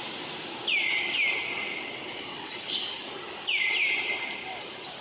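Short, high animal chirps that fall in pitch, mostly coming in pairs a couple of seconds apart, with a few faint clicks between them.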